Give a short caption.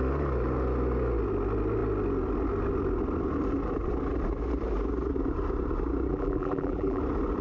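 Off-road racing dirt bike engine running loud and without a break, its pitch rising and falling as the throttle is worked over rough cross-country terrain.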